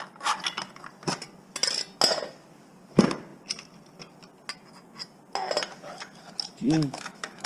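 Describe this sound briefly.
Pieces of scrap metal being handled, knocked and dropped, clanking and clinking, with a few louder hits.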